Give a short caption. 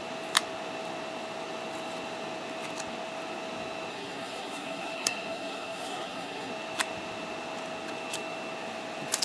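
Paper trading cards being handled and shuffled.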